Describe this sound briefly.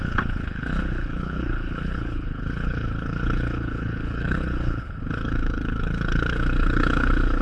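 Sport quad (ATV) engine running under the rider, revs rising and falling again and again as it rides a rough dirt trail, with some rattling from the machine.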